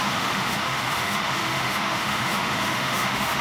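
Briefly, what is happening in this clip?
Electric fan running with a steady, even hum.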